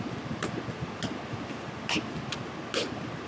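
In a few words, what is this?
stir stick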